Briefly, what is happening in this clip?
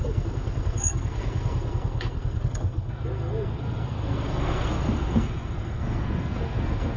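Benelli TRK 502 parallel-twin motorcycle engine running steadily at low speed, heard as a low rumble mixed with wind noise on the helmet-mounted microphone.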